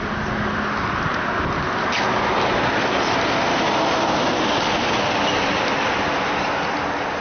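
Road traffic noise: a vehicle passing, its rushing sound swelling toward the middle and fading again, with one faint sharp crack about one and a half seconds in.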